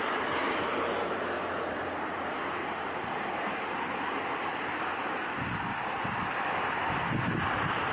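Airbus A320's twin jet engines running at low thrust as the airliner taxis and turns on the runway after landing: a steady rushing noise, loudest at the start, settling about one and a half seconds in and swelling slightly near the end.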